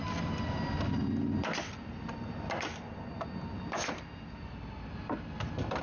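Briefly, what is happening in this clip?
Hand staple gun fastening wire mesh to a wooden frame: about eight sharp snaps at irregular intervals, over a steady humming tone.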